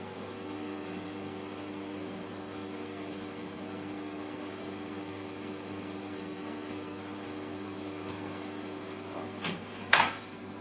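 Chocolate tempering machine running with a steady hum while chocolate drains from an upturned praline mould into its bowl. There is a sharp knock right at the start, and two louder knocks about half a second apart near the end.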